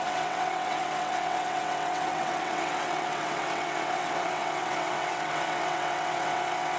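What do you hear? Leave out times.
Engine of a firewood processor running steadily at constant speed.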